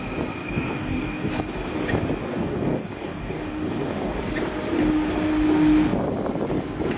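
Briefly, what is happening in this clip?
Stadler FLIRT electric multiple unit running past close by, its wheels rumbling over the rails with light knocks.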